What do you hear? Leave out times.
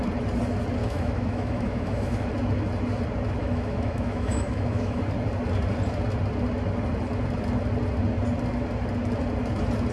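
Scania Alexander Dennis Enviro 300 single-decker bus running at full speed up a gradual hill, heard from inside at the front: a steady engine drone with a constant pitch over low rumble and road noise.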